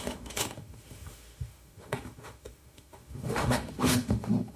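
Plastic Lego bricks clicking and rattling as pieces are handled and pressed onto a model. A few clicks come at the start, then it goes quieter, with a denser run of clicks over the last second and a half.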